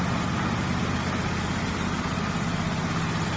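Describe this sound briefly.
The diesel engine of a JZC500 concrete mixer running steadily at low speed.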